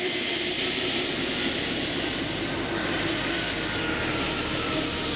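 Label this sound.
jet engine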